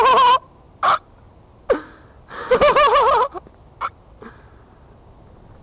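1996 Honda Civic's front tyres squealing on asphalt as the car spins on plastic crates under its rear wheels. There are two long, warbling squeals about two and a half seconds apart, loud enough to distort, with short sharp chirps between and after them.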